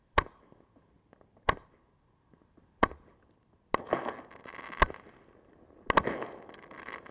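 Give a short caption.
Fireworks mortar battery firing, heard from right beside the tubes.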